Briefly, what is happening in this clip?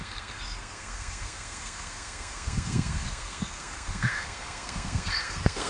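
Outdoor garden ambience with a few faint bird chirps and low rumbles on the microphone. A single sharp click.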